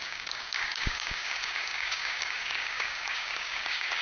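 Audience applauding, with a few louder sharp knocks about a second in.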